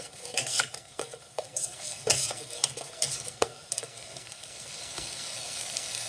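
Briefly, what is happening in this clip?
Spice paste of onion, garlic, lemongrass, galangal and ginger frying in hot oil in a stainless steel pot, stirred with a spatula that scrapes and knocks against the pot.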